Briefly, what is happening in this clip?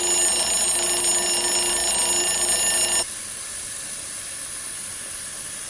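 A clock ticking faintly.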